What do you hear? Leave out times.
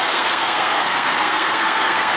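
Steady low road rumble of riding in a moving coach.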